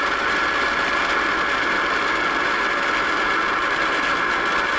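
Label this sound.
ice cream maker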